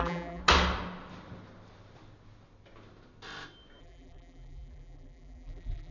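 An apartment doorbell rings once about three and a half seconds in, a short high ring that lingers for about two seconds. It follows two loud rustles in the first second. A low thump near the end comes as the door is unlatched and opened.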